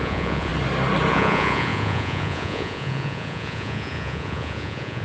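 Steady outdoor background noise, a low rumble with a hiss over it, swelling briefly about a second in and easing off after.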